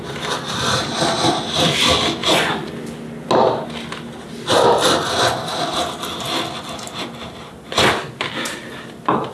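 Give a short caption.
Homemade beech-bodied router plane with a cobalt-steel blade shaving the bottom of a groove in a wooden board, cutting with the grain: a dozen or so uneven scraping strokes of the blade through the wood, several starting with a sharp bite.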